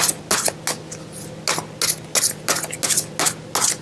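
A tarot deck being shuffled by hand: a run of crisp card snaps, roughly three a second, uneven in spacing.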